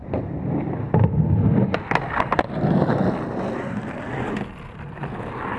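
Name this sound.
skateboard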